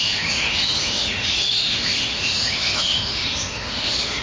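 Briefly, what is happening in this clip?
Many small birds chirping together in a busy, continuous chorus of short, quick chirps.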